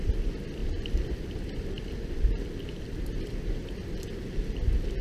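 Thunderstorm rain falling steadily, with irregular low rumbles every second or two.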